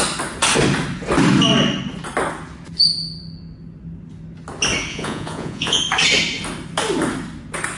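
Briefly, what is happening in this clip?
Table tennis ball clicking off paddles and table in three quick rallies separated by short pauses.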